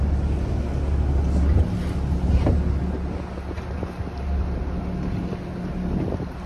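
Fishing boat's engine running with a steady low drone, with wind buffeting the microphone and a couple of light knocks.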